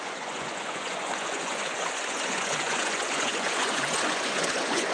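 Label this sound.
river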